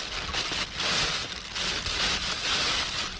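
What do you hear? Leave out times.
A thin plastic shopping bag crinkling and rustling as it is handled and wrapped.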